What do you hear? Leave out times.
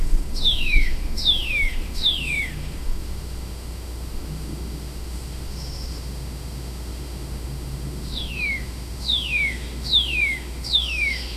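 A songbird singing two phrases, each a run of four quick downslurred whistled notes.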